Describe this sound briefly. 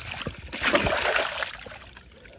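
Water sloshing and splashing in irregular bursts, with a few sharp knocks between them, as someone works by hand in a shallow stream.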